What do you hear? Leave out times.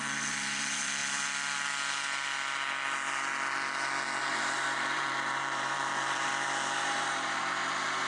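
Powered parachute's engine and propeller running steadily at takeoff power through the takeoff roll and lift-off.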